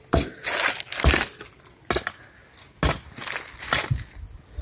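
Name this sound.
knocks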